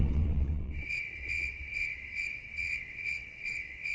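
Insect chirping outdoors at night in a steady rhythm, a little over two chirps a second, starting about a second in as a low rumble drops away.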